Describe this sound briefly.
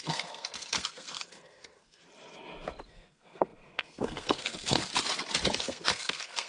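Shoes and gear crunching and scraping over riprap rocks in close crackly clatter, in two stretches.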